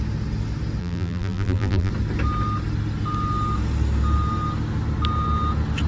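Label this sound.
motor grader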